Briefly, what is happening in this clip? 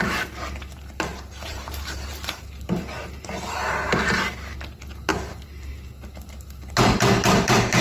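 A spatula stirring a thick, bubbling sauce in a stainless steel skillet: soft scraping strokes now and then, with light knocks against the pan.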